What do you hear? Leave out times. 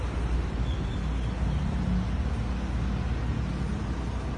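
Diesel engine of an Isuzu Elf Giga minibus idling steadily, a continuous low drone.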